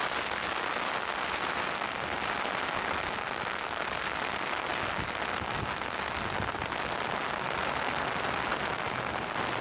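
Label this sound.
rain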